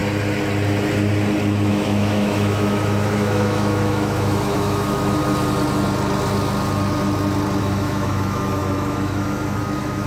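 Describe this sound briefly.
Commercial Bobcat zero-turn mower running with its deck engaged while mowing, a steady engine drone that slowly fades as the mower moves away.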